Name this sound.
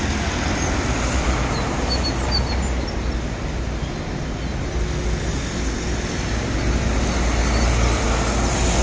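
songbird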